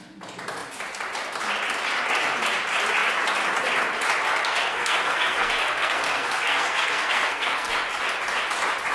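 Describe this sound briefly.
Audience applauding.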